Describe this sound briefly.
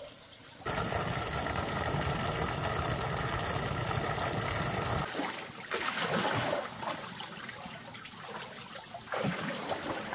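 Water running and trickling.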